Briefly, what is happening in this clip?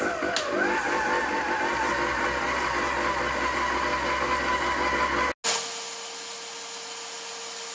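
Stand mixer with a balloon whisk beating eggs and sugar at high speed to whip them up. A few clicks.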